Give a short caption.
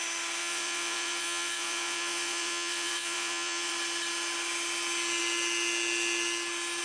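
Dremel rotary tool running with a steady whine while its small abrasive wheel grinds the steel extractor of a 6.5 Grendel rifle bolt, reshaping it because the extractor is hanging up. The pitch creeps slowly upward.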